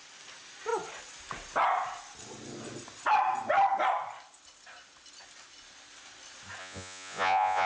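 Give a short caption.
Cavalier King Charles spaniels barking in repeated bursts of several sharp barks, with short pauses between the bursts.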